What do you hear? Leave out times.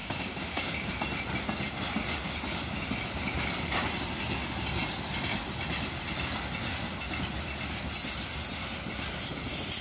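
Empty freight wagons, hopper cars and tank cars, rolling past on steel wheels with a steady rumble and clickety-clack over the rail joints.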